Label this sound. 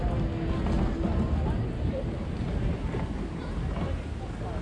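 crowd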